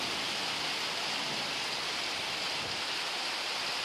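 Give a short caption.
Torrential rain pouring down: a steady, loud hiss of a heavy downpour.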